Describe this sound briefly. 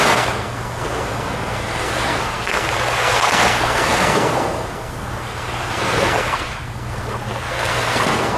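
Ocean surf.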